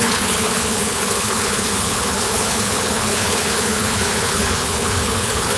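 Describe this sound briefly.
Many honey bees flying around a hive entrance: a steady buzzing hum.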